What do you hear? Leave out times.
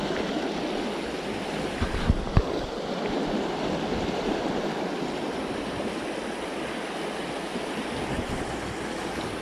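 Shallow rocky stream rushing over stones in a steady wash.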